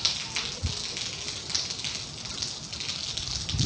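Cyclone rain and wind: a steady hiss with scattered crackling of drops on the roofs.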